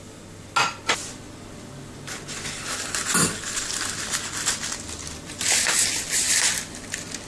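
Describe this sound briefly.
Handling of a miniature steel grill and a small paper charcoal bag.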